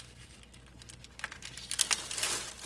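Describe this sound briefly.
Thin plastic Daiso mosaic-tile wall sheet crinkling and rustling as hands rub it flat with a cloth and work its edges onto the wall, with scattered sharp crackles.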